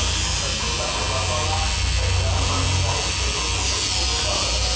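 Electric tattoo machine buzzing steadily as it works ink into skin, with a low motor hum.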